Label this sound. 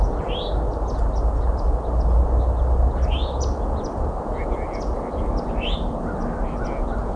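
bird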